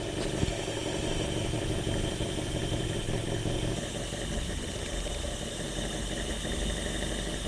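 Ford 302 V8 engine idling steadily at about 800 to 900 rpm, with its accessory belt removed.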